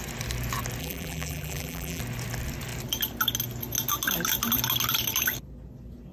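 Sugar syrup bubbling in a pan over a steady low hum, then, about two and a half seconds in, a quick run of sharp clicks and clinks from a chopstick knocking among ice cubes in a bowl of ice water, testing whether the syrup has hardened. The clinking cuts off abruptly near the end.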